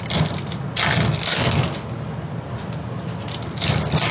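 Foil wrapper of a Merlin soccer trading card pack crinkling and tearing open by hand, in a few short bursts: one just after the start, a longer one around one to two seconds in, and another near the end.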